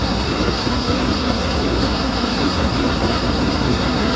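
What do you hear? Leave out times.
Steady low hum and hiss of room tone, with faint constant tones running through it and no distinct event.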